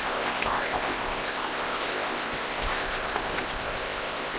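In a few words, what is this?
stream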